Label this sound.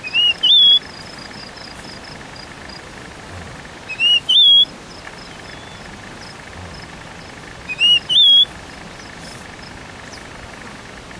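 bird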